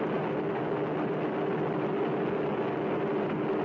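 A steady, even roar of noise with a low held hum underneath, unchanging throughout.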